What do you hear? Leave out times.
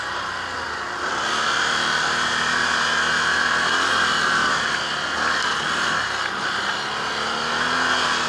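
ATV engine running under way.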